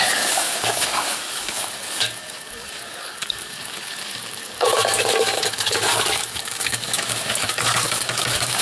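A mass of small live fish flapping and pattering on a mesh sieve as it is tipped, sliding off into a metal milk churn. The sound is a soft patter of light wet ticks that gets busier and louder about halfway through.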